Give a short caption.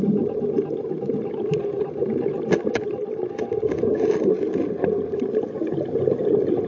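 Underwater ambience picked up by the camera on a shallow reef: a steady, swelling rumble of moving water with scattered faint clicks.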